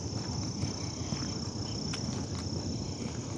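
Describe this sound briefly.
Crickets singing in a steady, unbroken high-pitched chorus, with footsteps on the paved road underneath.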